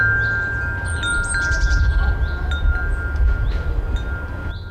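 Metal chimes struck again and again, each strike ringing on at the same high pitch, over high quick chirps. The ringing fades out near the end.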